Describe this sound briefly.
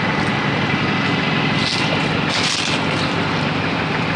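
Steady outdoor background noise.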